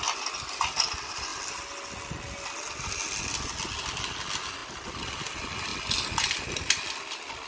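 Battery-powered toy train engine running along plastic track: a small electric motor whirring as the wheels rattle over the track, with a few sharp clicks about half a second in and twice near the end.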